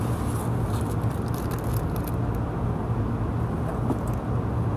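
A steady low mechanical hum of a running motor or engine, with scattered faint crackles during the first couple of seconds.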